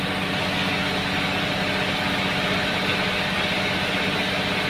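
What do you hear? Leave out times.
Tata bus diesel engine running at cruising speed, heard from inside the driver's cab: a steady drone over road noise.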